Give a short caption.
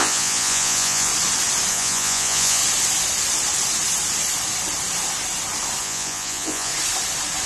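Wet onion, ginger, garlic and green-chilli paste sizzling in hot mustard oil in a kadhai: a steady hiss that slowly dies down as the paste fries.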